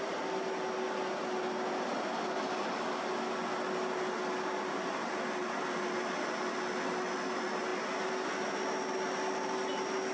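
Heavy diesel trucks passing close by: a steady engine drone under loud tyre and road noise, holding at an even pitch.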